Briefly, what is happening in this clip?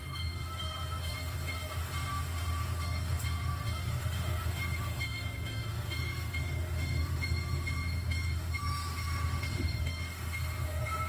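HO-scale model Union Pacific Challenger steam locomotive running along the layout track: a steady low rumble that grows gradually louder, with faint steady high tones over it.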